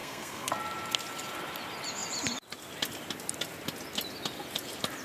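Steady outdoor background with a brief high chirping in the first half. About two and a half seconds in, hands start slapping a round of flatbread dough back and forth between the palms, about three soft pats a second, beside an open wood fire.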